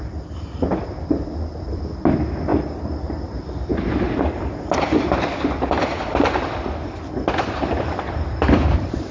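Consumer fireworks and firecrackers going off, irregular pops and bangs that come sparsely at first and then in quick, dense volleys from about three and a half seconds in, over a low steady rumble.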